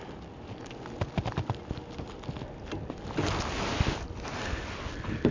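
Handling noise on an action camera: irregular light knocks and rubbing as a gloved hand grabs and moves the camera, with a short louder scuffing about three and a half seconds in.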